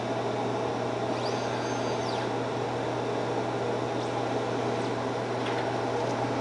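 Steady whirring hum of a Dremel Digilab LC40 laser cutter's exhaust fan, still running right after a short cutting job has finished.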